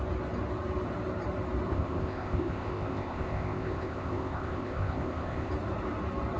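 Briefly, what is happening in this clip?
A2-class tram running along its track, heard from the front of the car: a steady rumble of steel wheels on rails and running gear with a constant low hum, and a few faint ticks.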